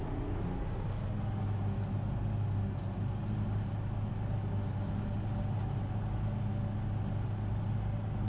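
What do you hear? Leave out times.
Tractor engine running steadily under load, heard from inside the cab, with a trailed forage harvester working alongside as it blows chopped grass into the trailer.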